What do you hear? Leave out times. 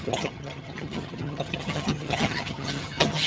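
Water slapping against a fishing boat's hull, with a steady low hum underneath.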